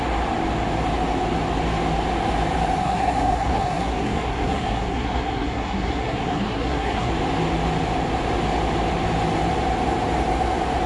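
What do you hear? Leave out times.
Kobe Municipal Subway 6000 series train running at speed through a tunnel, heard from inside the car: a steady, loud rumble of wheels on rail with a steady whine held at one pitch.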